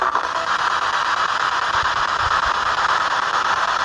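Steady hiss of static, even and unchanging, with no distinct events.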